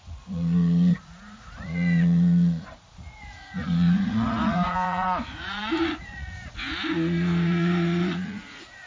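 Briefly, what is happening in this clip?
British White cows mooing again and again, several long calls rising and falling and often overlapping: the herd riled up over an old cow hide hung on the hay ring.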